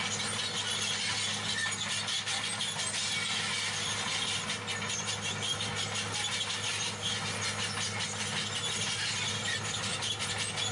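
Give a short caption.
Crawler bulldozer working: diesel engine running under load, with its steel tracks squealing and clattering.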